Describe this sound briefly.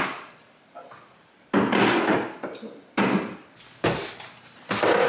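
Groceries being put away in a kitchen cabinet: cans, jars and bottles knocked and set down on the shelves in a series of about five separate clunks and rattles.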